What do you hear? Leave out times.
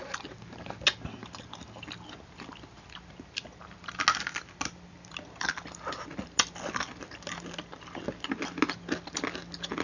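People eating crispy pata (deep-fried pork knuckle) by hand: irregular crisp crunches of the fried skin and wet chewing, one bite after another.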